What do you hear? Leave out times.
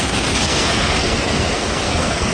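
Sea surf breaking and washing up the beach.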